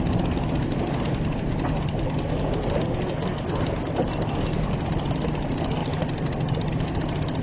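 Fishing boat's engine running steadily at trolling speed: a constant low drone with wind and water noise over it.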